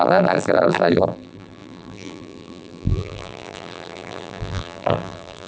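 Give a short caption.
A wooden spatula knocks and scrapes in an aluminium pot as chicken pieces cooking in their marinade are stirred, over a faint steady sizzle.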